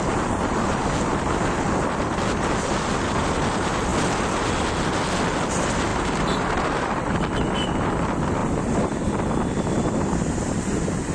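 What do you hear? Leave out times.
Steady wind noise buffeting the microphone of a moving bike, over the continuous rush of road traffic.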